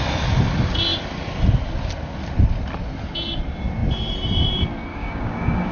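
A motorcycle passes on the road, its engine fading away, leaving an uneven low rumble of wind and road noise. A few short high chirps come about a second in and again past three seconds.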